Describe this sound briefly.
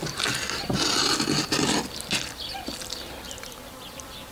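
Kitchen knife slicing through a raw carp fillet on a wooden cutting board: quiet, intermittent scraping and wet cutting strokes with scattered small clicks.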